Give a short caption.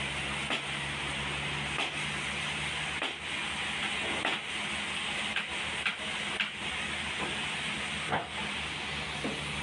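Sawmill running steadily through a trembesi (rain tree) log: an even machine hum under a hiss of sawing, with scattered small ticks and knocks.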